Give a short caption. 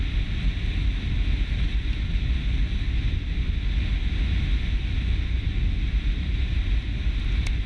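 Steady wind rush over the microphone of a camera riding on a moving motorcycle, with the motorcycle's engine and road noise underneath as a constant rumble and hiss.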